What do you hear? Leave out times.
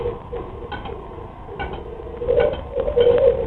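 Male grouse displaying: a run of dry clicks throughout.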